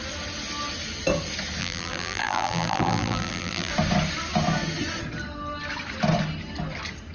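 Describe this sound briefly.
Water running from a kitchen tap into a sink while bean sprouts are washed by hand.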